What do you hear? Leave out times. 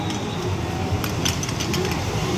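Busy street background: traffic running steadily and indistinct voices, with a few light clicks and clinks.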